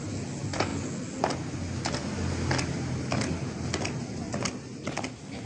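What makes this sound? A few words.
footsteps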